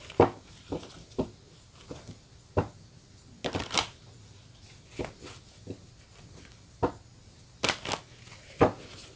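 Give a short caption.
A deck of cards shuffled by hand: irregular slaps and short riffles.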